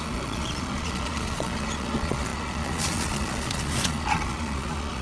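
Light, scattered crackles and a few short hisses from a small fire of burning leaves and charcoal, over a steady low hum.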